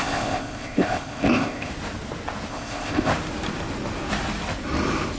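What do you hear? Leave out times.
Kittens scuffling in loose toilet paper on a hard floor: soft, irregular rustling of paper.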